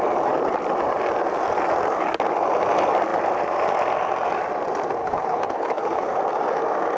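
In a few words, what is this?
skateboard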